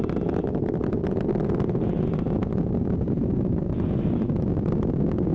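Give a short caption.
Atlas V rocket's RD-180 first-stage engine heard during ascent: a steady low rumble with a dense crackle running through it.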